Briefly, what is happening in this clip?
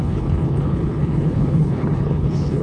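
Steady cabin drone of an Airbus A319-100 taxiing slowly to the gate on idling engines, heard inside the cabin, with a low even hum.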